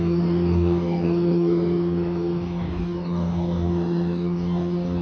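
Jet ski engine running steadily at cruising speed, a constant drone over a rushing wash of water and wind.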